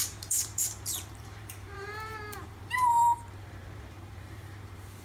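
Siamese kitten giving two short, soft meows, about one and a half and two and a half seconds in, after a few short clicks near the start. A low steady hum runs underneath.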